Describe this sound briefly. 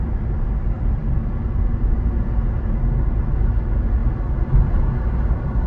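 Steady engine drone and tyre rumble inside a moving car's cabin, cruising at an even speed.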